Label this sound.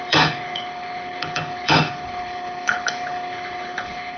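hammer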